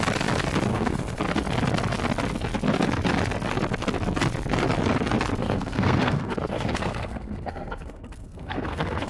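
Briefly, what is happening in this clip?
Mazda RX-8 on the move: rotary engine and road noise, with wind rushing over the microphone.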